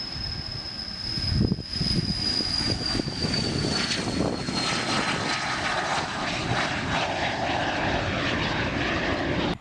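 A small business jet's two rear-mounted turbofan engines at takeoff power as it rolls and lifts off past, a loud engine rush under a high whine that falls in pitch as the jet goes by. The sound cuts off suddenly near the end.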